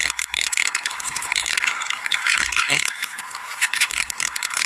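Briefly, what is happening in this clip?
Irregular light clicks, knocks and short squeaky scrapes of steel threaded rod being worked through drilled holes in heavy wooden beams, with loose metal washers between the boards.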